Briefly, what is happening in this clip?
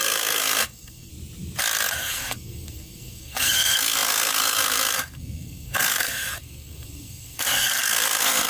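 Power drill driving a bottoming tap into a drilled hole in a cast iron anchor, cutting threads in short start-stop runs.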